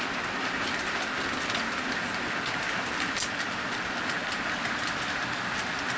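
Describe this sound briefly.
HO-scale model freight cars rolling along the track.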